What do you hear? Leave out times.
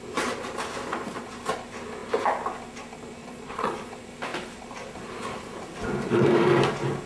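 Knocks and scrapes of containers and a spoon on a wooden tabletop and a plastic bowl while flour and semolina are measured out for batter.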